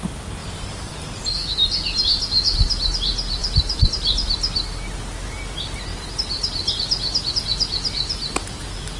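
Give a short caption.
Songbirds singing: several short, fast high trills.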